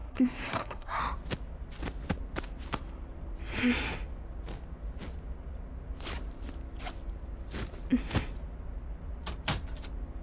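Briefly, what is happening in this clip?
A woman's soft breaths and sighs, several short ones spread through, with scattered small knocks and clicks of handling and movement over a low steady hum.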